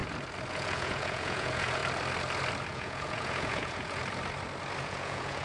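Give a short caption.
Vintage tractor engine running steadily while pulling a mounted plough through stubble.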